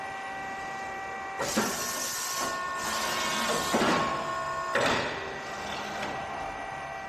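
Tube-bending machine at work: a steady whine of several tones from its drive motors, broken by short hissing bursts about one and a half, three and a half and four and a half seconds in.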